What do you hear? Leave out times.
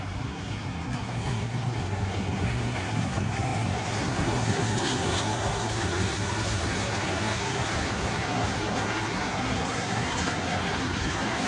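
Express passenger train running through a station without stopping.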